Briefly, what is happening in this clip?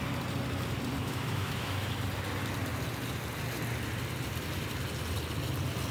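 Steady hum of street traffic passing nearby.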